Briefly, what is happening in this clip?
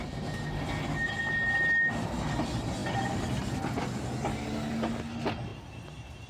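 Electric tram running past on the tramway rails.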